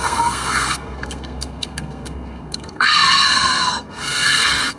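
A person slurping noodles: three hissing slurps, the loudest starting suddenly about three seconds in, with soft mouth clicks between them.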